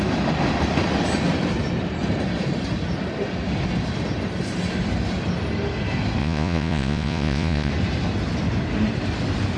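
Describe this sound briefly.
A manifest freight train's cars rolling past close by: a steady rumble of steel wheels on rail.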